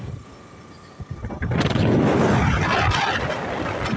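Road noise heard from on board a moving vehicle. About two seconds in, a loud rushing noise swells up suddenly, then slowly eases off.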